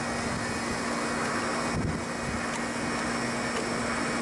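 Refrigeration condensing unit running: a steady hum over an even rush of noise, with a faint click about two seconds in.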